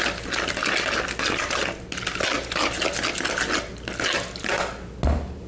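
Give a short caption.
Spoon stirring and mashing thick guacamole in a mixing bowl.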